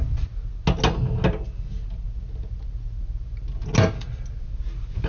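Steel wrench on the brass flare fitting of a gas supply hose: a low rumble of handling, then a few sharp metallic clicks and clanks as the flare nut is snugged up, the loudest about three and a half seconds in.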